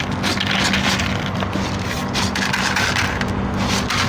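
Dry cat kibble poured from a jar into feeding dishes, rattling and clattering in about three short bursts.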